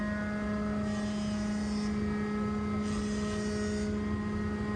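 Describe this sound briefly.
Loud, steady machinery hum with a constant low drone and several steady higher tones.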